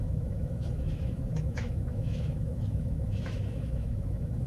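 Steady low background rumble, with a few faint, brief rustles over it.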